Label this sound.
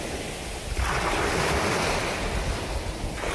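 ocean waves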